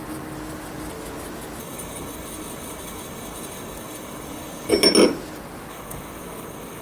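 Small metal mesh sieve shaken lightly over the tart, a faint quick patter as cocoa powder is dusted. About four and a half seconds in, a short loud clatter of ringing clinks as the sieve is set down in a ceramic bowl.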